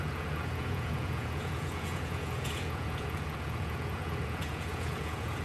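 A 2012 Ram 1500's 5.7-litre Hemi V8 idling steadily, warmed up after running.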